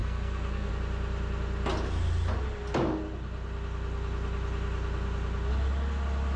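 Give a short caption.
Skid steer engine running steadily to drive the Halverson HWP 120 firewood processor's hydraulics, its note shifting as functions engage, with repeated knocks and cracks as a log is pushed through and split.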